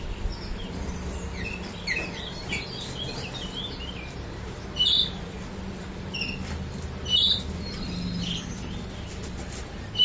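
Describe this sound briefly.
Domestic canaries chirping and twittering in short scattered calls.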